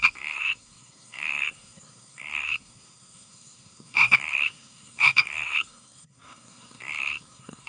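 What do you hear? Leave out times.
A frog calling.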